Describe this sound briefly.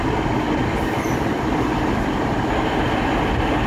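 Class 150 Sprinter diesel multiple unit pulling slowly into the platform: a steady drone from its underfloor Cummins diesel engines mixed with wheel-on-rail noise, growing slightly louder as it nears.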